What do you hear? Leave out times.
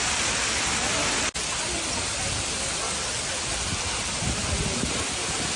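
Heavy rain falling on a lake's surface, a steady hiss.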